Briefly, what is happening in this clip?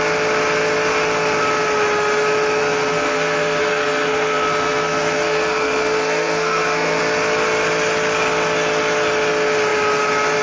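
RC helicopter's motor and rotor heard from a camera mounted on the helicopter in flight.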